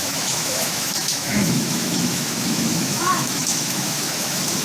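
Steady rain falling, with a low rumble of thunder about one and a half seconds in.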